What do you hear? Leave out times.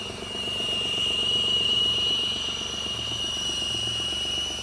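A steady high whistle, like a whistling pressure cooker, coming from a crash-damaged BMW 116d diesel, over the low hum of a running engine.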